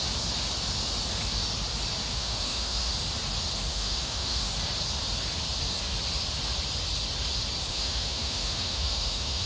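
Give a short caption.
Steady chorus of summer insects buzzing in two high pitches, one high and one much higher, without a break.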